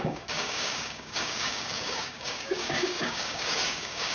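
Tissue paper rustling and crinkling as it is pulled out of a gift box.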